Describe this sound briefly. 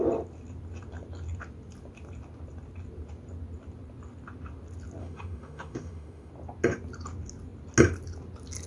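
A person chewing a mouthful of fried rice with soft, faint mouth sounds, broken by a few short clicks.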